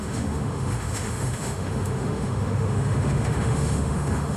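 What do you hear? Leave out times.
Car driving, heard from inside the cabin: a steady low rumble of engine and road noise.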